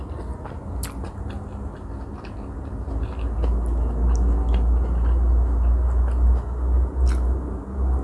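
Close-miked eating sounds from a Vietnamese fresh spring roll in rice paper: soft wet clicks and ticks as it is lifted dripping from chilli dipping sauce, then a bite into it near the end. A steady low rumble underlies it, loudest through the middle.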